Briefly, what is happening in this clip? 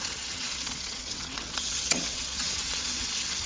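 Beef steak sizzling steadily in hot oil in a frying pan.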